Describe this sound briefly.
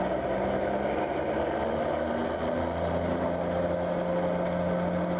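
Tank diesel engines running loud and steady.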